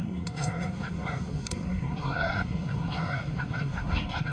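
Many geese honking, short overlapping calls repeated throughout, over a steady low hum.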